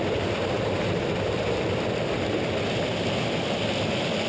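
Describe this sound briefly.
Spring water pouring from a row of spouts and splashing into a concrete trough.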